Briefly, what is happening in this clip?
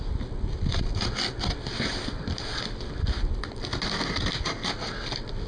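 A cardboard box being cut open with scissors used as a knife: the blade scraping along packing tape and cardboard, with scattered clicks and scrapes of the box being handled.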